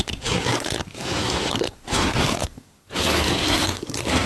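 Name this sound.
mung beans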